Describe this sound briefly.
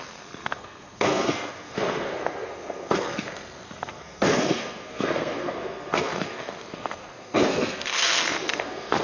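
A 16-shot consumer firework cake (Topgun 'Go For It') firing shot after shot.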